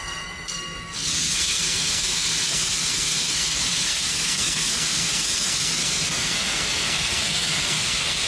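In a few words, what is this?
steam locomotive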